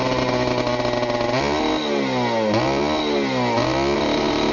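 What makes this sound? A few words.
motorcycle engine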